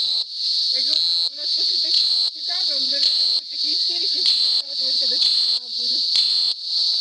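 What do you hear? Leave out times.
Cicada singing.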